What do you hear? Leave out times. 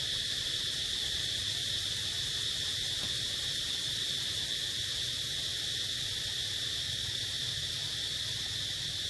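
A steady, high-pitched insect drone, holding one pitch.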